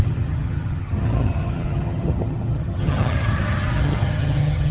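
A car engine running with a deep low hum that changes character about three seconds in.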